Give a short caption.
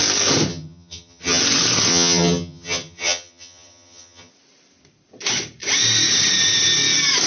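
Catpower 4226 cordless impact wrench driving a long Bulldex lag screw into a dry pine stump.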